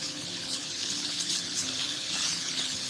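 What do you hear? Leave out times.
Sausages sizzling on a hot stainless-steel barbecue hotplate, a steady hiss.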